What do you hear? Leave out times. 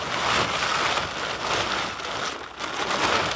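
A plastic tarp crinkling and rustling as it is handled and tipped out with a load of moss.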